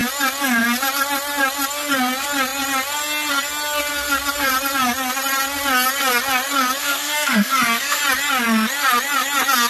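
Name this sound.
oscillating multi-tool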